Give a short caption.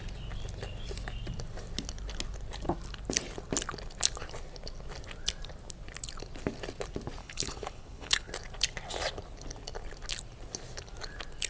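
Close-miked chewing of rice mixed with dal, eaten by hand: wet mouth clicks and smacks, with fingers squishing through the rice on the plate.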